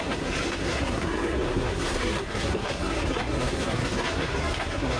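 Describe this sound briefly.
Freight cars rolling past close by: steady rumble of steel wheels on the rail with clickety-clack over the joints.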